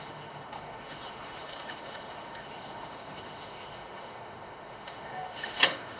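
Wort trickling from a squeezed brew-in-a-bag grain bag down into the brew kettle, as the spent grain is pressed to wring out the last of the pre-boil wort. There is a single sharp clink near the end.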